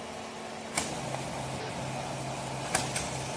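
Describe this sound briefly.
Hydraulic cardboard baler running with a steady machine hum.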